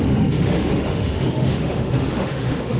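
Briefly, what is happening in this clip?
Running noise inside a moving Kawasaki C151 metro train car fitted with permanent magnet synchronous traction motors: a steady low rumble of wheels on rail.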